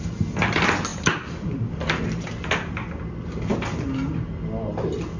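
Gravy-coated shell-on seafood tipped out of a steel bucket onto a sheet-covered table: a series of wet thuds and shell clatters as pieces slide and drop out, the loudest about a second in, with a few more knocks spaced across the next few seconds.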